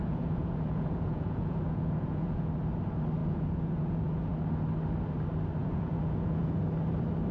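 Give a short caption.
1976 Chevrolet Nova cruising at steady speed, heard from inside the cabin: a constant engine drone over tyre and wind noise.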